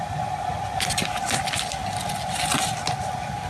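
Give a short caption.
Clear plastic shrink-wrap and album packaging being handled.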